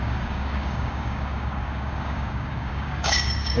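A disc golf disc striking the metal chains of a basket about three seconds in: one sharp metallic clank with a brief ringing, over a steady low background rumble.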